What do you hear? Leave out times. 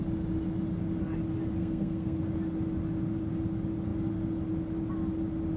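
Steady jet engine and cabin hum inside a Boeing 767-300ER rolling on the ground: an even, low drone with one strong held tone, unchanged throughout.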